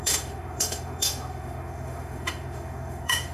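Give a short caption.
A spatula scraping and knocking against a glass mixing bowl and a glass baking dish, with scattered sharp clinks and taps.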